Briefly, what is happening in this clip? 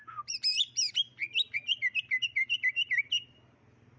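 Caged male green leafbird (cucak ijo) singing hard in loud bursts of rapid-fire phrases: quick chattering runs, strings of fast falling notes and rapid ticking trills, with short pauses between phrases.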